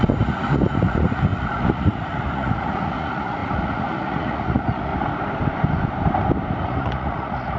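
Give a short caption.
Diesel-hauled passenger train passing close.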